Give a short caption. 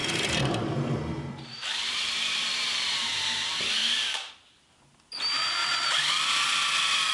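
Table saw running and cutting an angle in a thermally modified poplar board.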